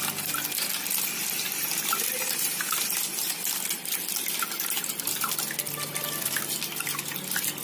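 Water trickling and dripping in a small cement tabletop waterfall fountain, falling from a tipped clay pot into the pool below with many small splashes.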